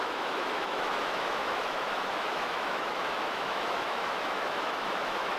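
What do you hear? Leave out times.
A rocky New England brook running high and fast over rapids: a steady, loud rush of whitewater.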